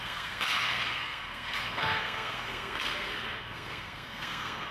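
Ice hockey rink game sound: a steady hiss of rink and crowd noise with sharp cracks of sticks, puck or boards about a half, two and three seconds in. The sound starts abruptly after a brief silence.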